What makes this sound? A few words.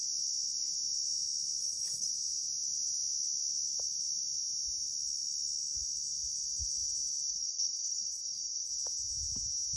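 insects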